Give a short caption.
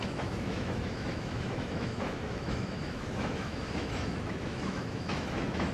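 Freight train cars rolling on the rails, heard from aboard, behind Western Maryland 2-8-0 steam locomotive 734: a steady clickety-clack over rail joints, with a thin wheel squeal coming and going on the curve.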